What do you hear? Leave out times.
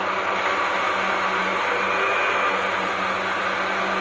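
Countertop blender motor running steadily as it purées tomatoes into a salsa dip, a constant whirr with a low hum.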